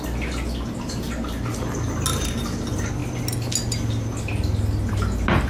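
Ayinger Celebrator doppelbock poured from its bottle into a teardrop glass, a faint trickle of beer into the glass. Near the end, a single sharp knock as the glass is set down on a tiled tabletop.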